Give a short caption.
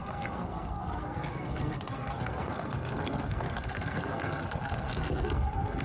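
Tesla Cybertruck tyres crunching and grinding slowly over rock and gravel as the truck crawls up a rock ledge, with scattered clicks of small stones under the tread over a low rumble.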